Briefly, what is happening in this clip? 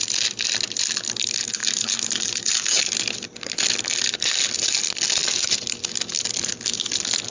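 Cellophane wrapping crinkling and tearing as it is pulled off a stack of trading cards by hand, in uneven bursts.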